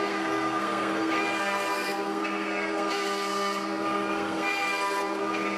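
ShopBot Desktop CNC router's spindle running with a steady whine as the bit makes a Z-level roughing pass into the concave side of a glued-up American holly blank. The cutting noise swells and fades every second or so as the bit moves in and out of the wood.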